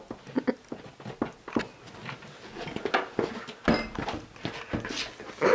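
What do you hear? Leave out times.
Scattered soft knocks and rustles as a cat is handled on a couch arm and the camera is moved.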